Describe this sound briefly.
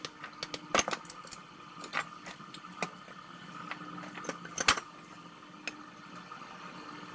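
Irregular metallic clicks and knocks as a corded angle grinder is handled and fitted against a welded steel bracket and base plate, over a faint steady hum.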